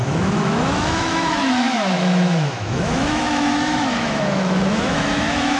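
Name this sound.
drone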